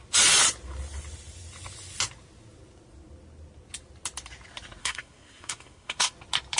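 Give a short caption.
CO2 capsule being fitted into an air pistol.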